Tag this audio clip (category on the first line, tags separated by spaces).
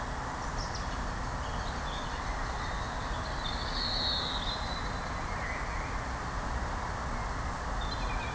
Soundscapes > Nature
alice-holt-forest soundscape natural-soundscape raspberry-pi nature meadow